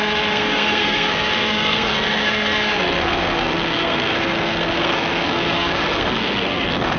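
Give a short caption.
Electric motor and propeller of an AXN radio-controlled foam plane whining at a steady pitch, with heavy wind rush on the onboard camera's microphone.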